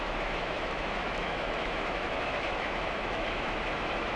Valparaíso, Chile - Hapag-Lloyd ship, Valparaíso coast
1 December, 12:35